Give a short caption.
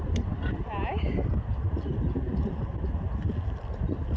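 Quad roller skate wheels rolling over a hard outdoor court.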